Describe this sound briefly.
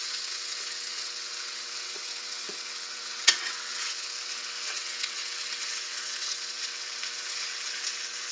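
Breaded chicken cutlets sizzling in butter in an electric skillet, with a steady low hum underneath.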